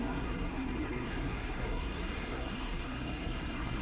station ambience, ICE high speed train arrives and stops with heavily squeaking brakes
(Sony PCM D50, DPA4060)
Limburg, Germany, 29 October 2014, 12:15